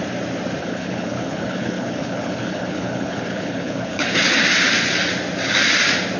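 Crinkly fabric cat play tunnel rustling in two short bursts as a cat pushes into it, over a steady low hum.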